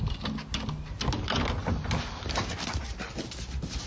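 Excited dog whining and whimpering, with many short clicks and knocks mixed in.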